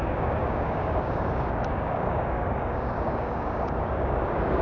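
Steady rumble of an approaching container freight train hauled by a Pesa Dragon2 electric locomotive, still some way off. A couple of faint clicks sound over it.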